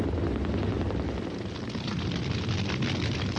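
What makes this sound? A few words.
helicopter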